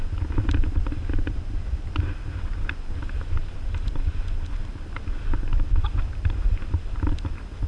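Mountain bike riding over a dirt trail, heard from a camera mounted on the moving bike: a steady low rumble of tyres and wind on the microphone, with frequent small rattles and clicks from the bike.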